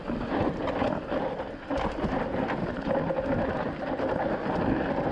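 Mountain bike riding over rough trail: continuous tyre and frame rumble with frequent small knocks and rattles.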